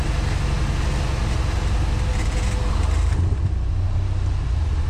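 Piper Cherokee Six's single piston engine and propeller droning steadily, heard from inside the cabin.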